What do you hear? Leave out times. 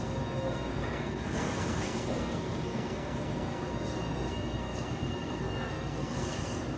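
Fiber laser cutting machine running while it cuts thin 24-gauge stainless steel sheet.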